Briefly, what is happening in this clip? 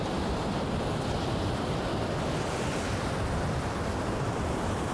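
Ocean surf breaking and rushing around pier pilings, mixed with wind buffeting the microphone in a steady, loud rush.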